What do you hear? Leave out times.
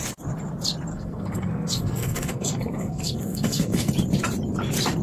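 A young dog digging and nosing in loose dirt: a soft, scratchy patter of soil with many small ticks.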